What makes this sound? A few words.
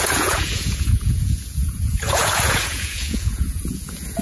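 waves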